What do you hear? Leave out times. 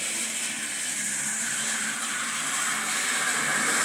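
Lionel O-gauge model trains running on the layout, including a Rock Island diesel switcher: a steady mechanical whir and rattle of electric motors, gears and wheels on the track.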